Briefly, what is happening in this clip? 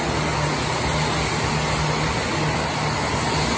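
KiHa 261 series diesel multiple unit rolling past, its diesel engines running with a steady low hum over continuous wheel-and-rail noise.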